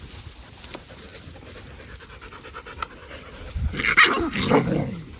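A dog panting, with two loud dog vocal sounds about three and a half and four and a half seconds in, the second falling in pitch.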